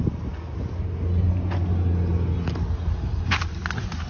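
Audi A3's engine idling with a steady low hum, with a few light clicks in the second half.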